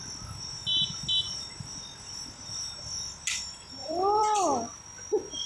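A cat meowing once, a single call that rises and falls in pitch, about three and a half seconds in. It comes with a few sharp metallic clinks as the metal spatulas and cups are handled on the steel ice-cream plate.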